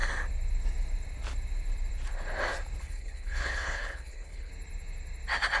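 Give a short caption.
A person breathing hard in four ragged, gasping breaths, over a low rumble that fades away.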